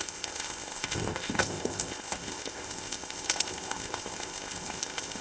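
Underwater hydrophone recording of a reef's snapping-shrimp crackle: a dense, irregular scatter of sharp clicks and pops from pistol shrimp snapping their claws, with one much louder snap about one and a half seconds in. Faint low wavering sounds run underneath.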